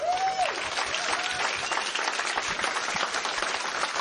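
Audience applauding, with a short cheer rising and falling twice near the start.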